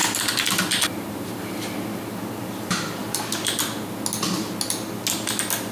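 Typing on a computer keyboard: several short bursts of rapid key clicks with pauses between them.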